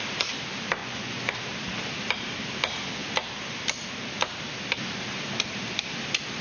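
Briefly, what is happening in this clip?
Steady hiss of rain.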